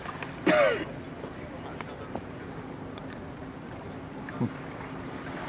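A short falling vocal sound about half a second in, over a low, steady background of outdoor noise with a faint hum.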